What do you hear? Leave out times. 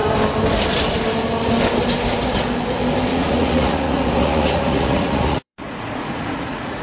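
Electric tram cars of Alexandria's Raml line running along the rails, with a rumble of wheels on track and a whine that rises and falls in pitch.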